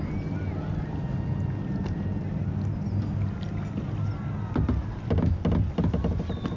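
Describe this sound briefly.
Knocks, clicks and small splashes of paddling and tackle handling in a kayak.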